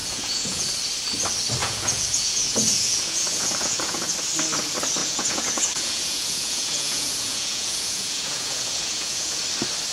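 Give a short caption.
Tropical rainforest ambience: a steady, high-pitched chorus of insects and birds, with a few faint knocks.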